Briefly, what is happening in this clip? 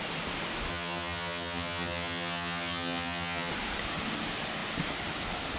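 Steady rush of falling water from a waterfall.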